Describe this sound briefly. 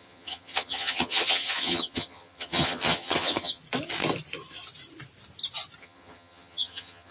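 Palm-frond strips crackling and rustling in irregular snaps as they are bent, woven and tied into a nest basket, with faint bird chirps and a steady high-pitched hiss behind.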